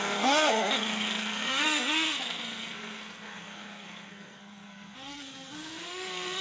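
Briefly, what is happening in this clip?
Nitro RC truggy running on a 4.6 cc two-stroke glow engine from an HPI Savage XL. The engine revs up and down again and again, its whine rising and falling in pitch and growing louder and fainter as the car drives near and away.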